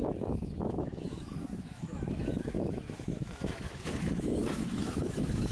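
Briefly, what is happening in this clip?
Small electric radio-controlled off-road trucks racing over a dirt track, under indistinct voices of people close by, with a dense rumbling noise throughout.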